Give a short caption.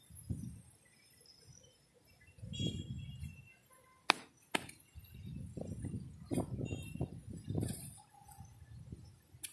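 Wind gusting over the phone's microphone in uneven bursts of low rumble with short lulls between, broken by a few sharp clicks.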